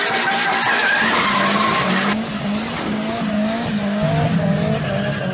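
Car engine revving hard with tyres squealing in a burnout, the pitch rising and falling over and over. The sound changes abruptly twice, about two seconds in and near the end, as one clip gives way to another.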